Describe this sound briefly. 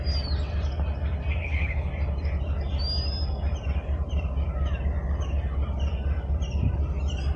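Low rumble of a WDM-3A diesel locomotive's ALCO 16-cylinder turbocharged engine approaching at a distance with a long freight train.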